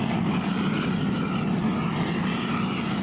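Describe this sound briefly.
Propane torch burner running at full force, a steady, loud rushing flame with no change in pitch or strength.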